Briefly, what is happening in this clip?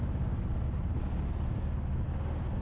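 Small tuk tuk engine running as the three-wheeler drives along, a low steady drone whose note shifts a few times as it changes speed.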